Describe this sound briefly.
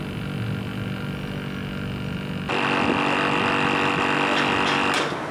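Reconditioned refrigerator compressor running on a test bench with a steady electric hum.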